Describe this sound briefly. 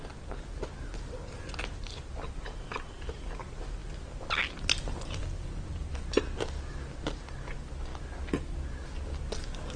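Close-miked biting and chewing of a pizza slice, with irregular sharp crunches of the crust between softer chewing sounds.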